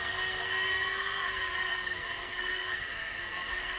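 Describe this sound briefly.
Blade micro RC helicopter in flight: a high whine from its motor and spinning rotor blades, the pitch wavering gently up and down with the throttle.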